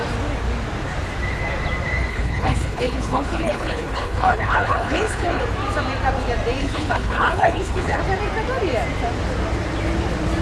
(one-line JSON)
{"title": "Perugia, Italia - traffic and voice in front of the university", "date": "2014-05-21 17:02:00", "description": "people waiting for the bus, traffic\n[XY: smk-h8k -> fr2le]", "latitude": "43.11", "longitude": "12.39", "altitude": "450", "timezone": "Europe/Rome"}